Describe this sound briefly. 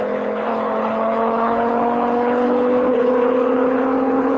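A big-turbo Audi RS3 five-cylinder and a Nissan GT-R accelerating flat out side by side in a rolling half-mile race.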